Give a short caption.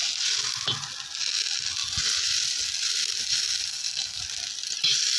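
Butter sizzling as it melts in a hot cast-iron kazan, pushed around with a knife.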